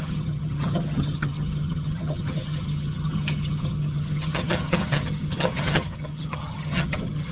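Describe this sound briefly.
A small fishing boat's engine idling with a steady low hum, with irregular knocks and clatter on board over it.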